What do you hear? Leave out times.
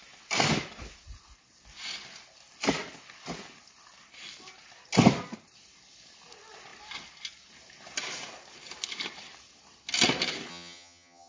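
Dishes and kitchen utensils clattering and knocking at irregular intervals, with a few louder knocks.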